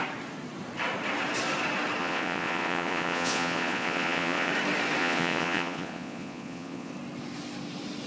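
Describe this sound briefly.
HSHZD-600C bag-in-box bag making machine running: a steady machine hum under a hiss of moving parts, with brief sharp hisses now and then.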